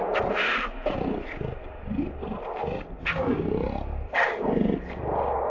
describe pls
Sound effects > Animals
Sounds of the beast in the dark cave with dark metallic sounds in the background
There is a scary monster in the shades of the dark cave with terrifying nature echoing.
animal, beast, bogey, creature, creepy, dark, deep, fear, ghost, haunted, horror, minotaurus, monster, phantom, roar, scary, snarl, suspense, thrill